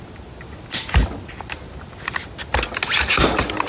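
Handling of a 9mm AR pistol: scattered small clicks and knocks of its parts as the gun is turned over in the hands, sparse at first and then coming in a quick cluster in the second half.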